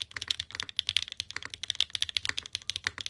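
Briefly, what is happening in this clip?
Continuous fast typing on a Qwertykeys Neo80 tenkeyless mechanical keyboard with HMX Cloud linear switches and GMK Hennessy keycaps, built with no foam: a dense run of keystroke clacks.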